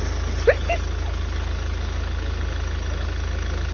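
Mahindra Scorpio SUV's engine idling steadily with an even low pulse, cutting off abruptly near the end.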